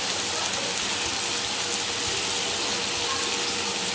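Chopped onion, capsicum and tomato masala sizzling steadily in hot oil in a nonstick frying pan.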